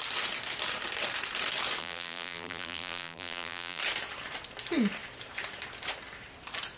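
Plastic snack packet crinkling and rustling as it is handled, in irregular crackly bursts.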